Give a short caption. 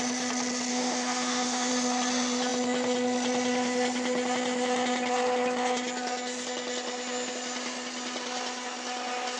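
Small electric motor of a homemade PET-bottle filament puller running steadily, a constant hum over a whirring noise.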